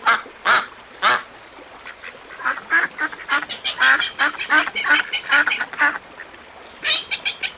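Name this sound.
duck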